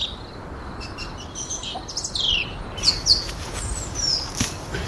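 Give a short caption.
Small birds chirping on and off.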